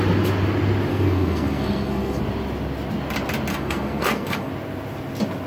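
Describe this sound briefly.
Low, steady mechanical hum.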